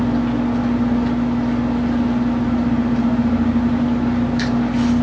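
A steady electrical or mechanical hum with one constant low tone, and a faint click near the end.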